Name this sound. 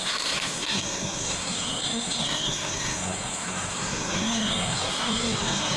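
insects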